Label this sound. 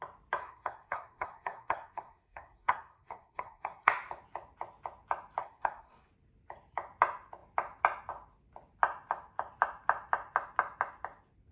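knife chopping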